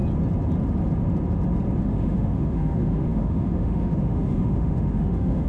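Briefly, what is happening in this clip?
Airbus A320 cabin noise while taxiing: a steady low rumble with several steady engine whine tones from the jet engines at low power.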